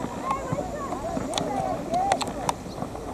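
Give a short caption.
Boys' voices shouting and calling across a football pitch, with scattered sharp knocks of the ball being kicked and played during the match.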